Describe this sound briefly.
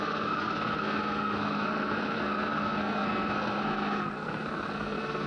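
Coal-mine machinery running with a steady whine over a rapid flutter.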